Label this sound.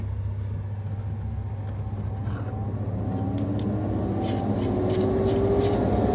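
electric motor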